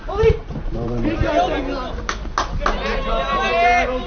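Spectators talking, with three quick sharp claps a little past halfway through.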